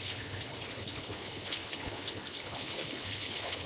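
Chopped onion sizzling and crackling in hot mustard oil with cumin seeds in a wok, a steady hiss with fine pops that grows a little louder about three seconds in.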